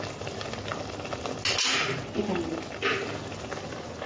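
Food sizzling in oil in a frying pan, with a sharp clink of a utensil against the pan a little under two seconds in and a lighter knock about three seconds in.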